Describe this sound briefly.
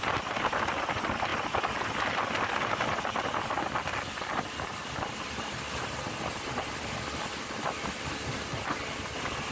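Motorboat under way: a steady engine drone mixed with a rushing, hissing wash of water and spray.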